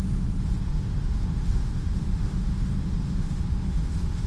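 Steady low rumble inside a jet airliner's cabin during the takeoff roll: the engines and the wheels running down the runway.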